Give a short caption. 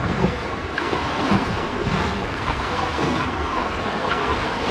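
Floodwater rushing across a road: a steady noise of flowing water.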